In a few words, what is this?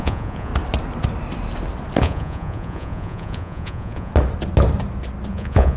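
knocks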